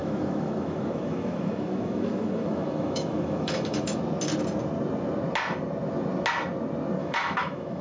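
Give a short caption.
Hammer blows on a red-hot piece of heavy-wall steel tubing set in a swage block.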